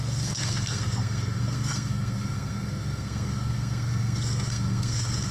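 A steady low mechanical hum, like a motor running, with one sharp click about half a second in and a few faint brief ticks later on.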